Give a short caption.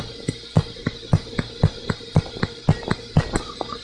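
Stylus tip tapping on a touchscreen as short lines are drawn in quick succession.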